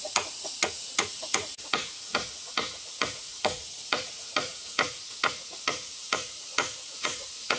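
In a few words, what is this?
hammer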